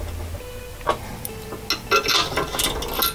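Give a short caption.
Light metallic clicks and taps, a few scattered and irregular, as bolts are fitted by hand through a steel caliper bracket into the rear hub upright.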